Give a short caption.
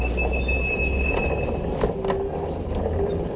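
Vintage 1911 Hurst Nelson tram running on its rails with a steady low rumble.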